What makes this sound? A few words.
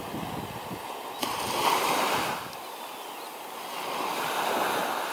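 waves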